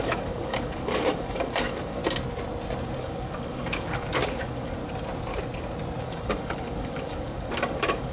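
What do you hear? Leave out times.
Scattered small clicks and light knocks from hands working a large-capacitor circuit board loose from an air conditioner's metal control box.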